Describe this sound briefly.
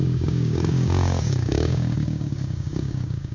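Kawasaki KLX140L pit bike's single-cylinder four-stroke engine, heard from on the bike while it is ridden hard on a dirt trail. The revs climb and fall repeatedly as the rider works the throttle and gears, with clattering and a few sharp knocks from the bike over bumps.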